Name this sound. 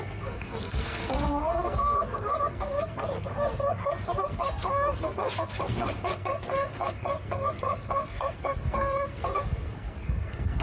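chicken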